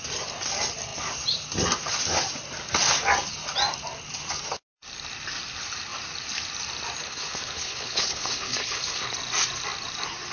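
Dogs playing, with several short barks and yips about one and a half to three and a half seconds in. After a brief break in the sound, a steadier, quieter background with small sharp noises follows.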